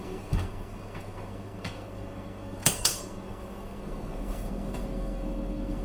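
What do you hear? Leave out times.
Cubicle doors and fittings in a shower block being handled: a few sharp clicks and knocks.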